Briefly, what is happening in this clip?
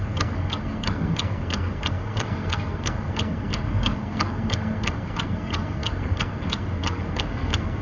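Warmink 8-day bracket clock movement ticking steadily and faintly.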